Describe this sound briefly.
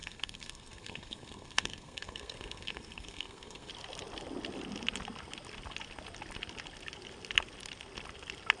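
Underwater reef ambience.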